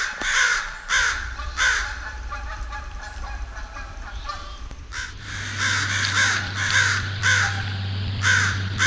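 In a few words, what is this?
crow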